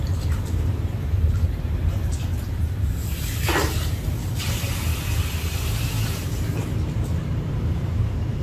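Water running or spraying for about three seconds, starting about three seconds in, over a steady low hum.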